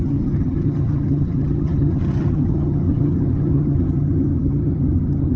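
Airliner's jet engines in reverse thrust on the landing rollout: a loud, steady, low rumble.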